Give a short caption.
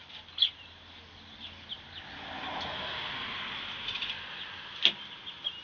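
Young seven-week-old chickens peeping, a steady stream of short high chirps.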